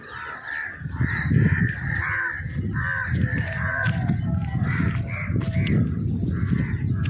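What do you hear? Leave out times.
Many birds calling, crows cawing among them, in short repeated calls.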